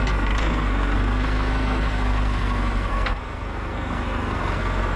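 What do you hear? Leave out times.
Farm tractor's diesel engine running close by as it moves a trailer loaded with hay bales: a steady low hum.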